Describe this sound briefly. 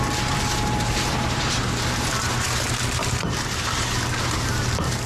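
Commercial kitchen background: a steady low hum of running equipment.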